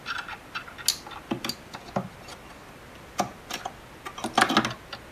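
Scattered small clicks, taps and light scrapes as a small circuit board in a plastic enclosure is handled and slid into place inside a Bang & Olufsen Beogram 4002 turntable's chassis, with the loudest taps near the middle and toward the end.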